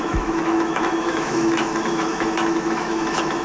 Tallinn, Baltijaam drainpipe - Tallinn, Baltijaam drainpipe (recorded w/ kessu karu)
hidden sounds, water drips and a station announcement amplified by a station gutter drainpipe at Tallinns main train station.
Tallinn, Estonia, 20 April 2011